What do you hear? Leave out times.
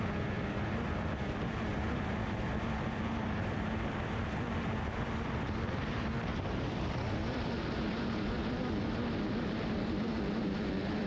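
Formula 2500 racing hydroplane's engine running steadily at race speed, heard from on board, a loud unbroken drone over wind and water noise.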